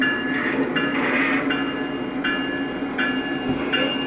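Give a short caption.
Sound system of a Lionel O-gauge ES44 model diesel locomotive running: a steady diesel engine hum.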